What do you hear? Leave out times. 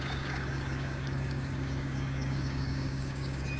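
Several small birds singing in rapid trilled phrases and short high whistles, over a steady low hum.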